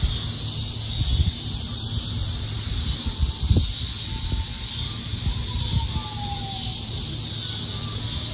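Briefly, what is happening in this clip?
A steady, high-pitched outdoor hiss.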